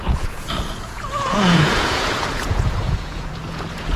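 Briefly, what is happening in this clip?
Wind buffeting the microphone over small waves washing in shallow surf, with gusty low rumble.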